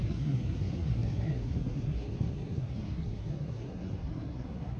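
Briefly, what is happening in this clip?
Heavy ocean surf breaking on a black sand beach, with wind buffeting the microphone.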